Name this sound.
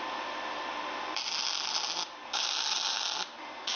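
welder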